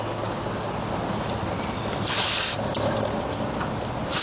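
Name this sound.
hose spray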